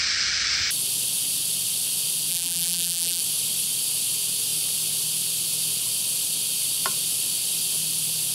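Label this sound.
hiss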